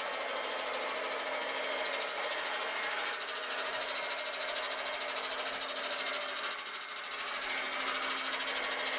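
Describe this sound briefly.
Handheld electric cloth cutting machine running steadily as its blade cuts through a stack of fabric layers, a constant motor hum with a high whirr.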